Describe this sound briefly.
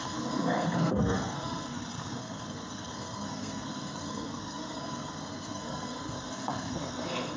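Handling noise of a steel machete and knives on a wooden table.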